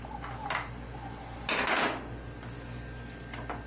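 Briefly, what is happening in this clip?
Dishes and kitchen utensils being handled: scattered light knocks and clinks.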